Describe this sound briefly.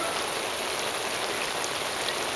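Steady hiss of water spraying from a slip 'n slide's sprinkler jets onto the grass and the plastic sheet.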